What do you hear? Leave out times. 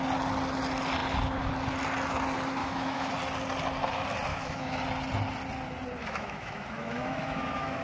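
Diesel engine of a Schwing Stetter SLM 4300 self-loading concrete mixer running steadily at working revs.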